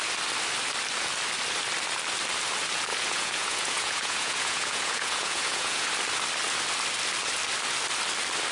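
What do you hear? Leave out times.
Steady rain falling: an even hiss of rain with a few faint separate drops.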